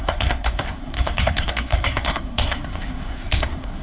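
Typing on a computer keyboard: quick runs of sharp key clicks with short pauses, the last couple of keystrokes near the end.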